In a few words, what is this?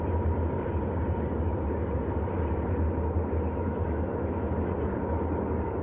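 freight train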